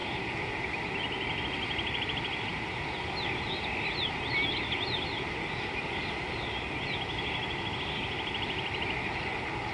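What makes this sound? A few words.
bird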